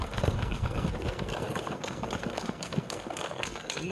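Wheels of rolling suitcases rattling over patterned stone paving in a continuous rough rumble.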